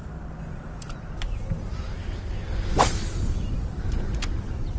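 Rod and reel fighting a hooked bass: a low steady rumble with a few faint clicks and one sharp swish about two and a half seconds in.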